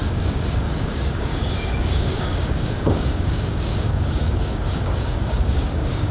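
Board duster wiping marker writing off a whiteboard, rubbing back and forth in quick, evenly repeated strokes, with one light knock about three seconds in.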